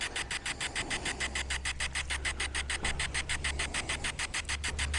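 Ghost-hunting 'spirit box' app sweeping, a faint, rapid, even chopping of about nine ticks a second. A low steady rumble runs beneath it from about a second in.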